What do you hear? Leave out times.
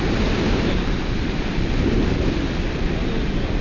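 Wind rushing over the action camera's microphone in flight under a tandem paraglider: a steady, low rumbling rush of airflow.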